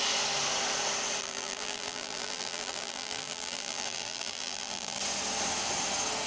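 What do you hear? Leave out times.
CNC router spindle cutting a wooden sheet: a steady hiss of milling with a faint steady whine underneath.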